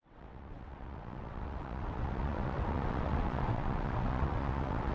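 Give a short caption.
Steady city street traffic noise.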